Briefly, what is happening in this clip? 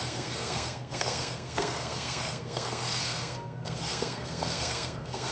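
Red plastic cups being slid and shuffled quickly across a wooden tabletop: a continuous scraping rub with brief pauses.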